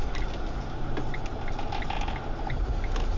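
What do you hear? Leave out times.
Fiat Ducato camper van's engine idling, heard from the driver's seat.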